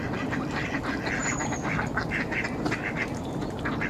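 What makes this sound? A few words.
duck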